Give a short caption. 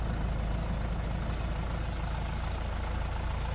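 Loaded Hoa Mai truck's engine running hard as the truck crawls through deep mud, carrying about 18 tonnes of acacia logs; a steady low drone.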